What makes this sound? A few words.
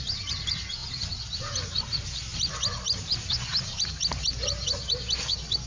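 chick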